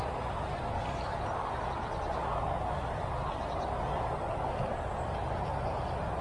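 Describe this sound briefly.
Wind buffeting the microphone, with dry reeds and grass rustling and crackling close by in scattered clicks.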